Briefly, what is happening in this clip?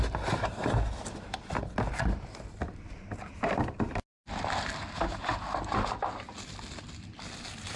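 Packaging being opened: a cardboard box's tear strip pulled and the box handled, with rapid crackles and knocks.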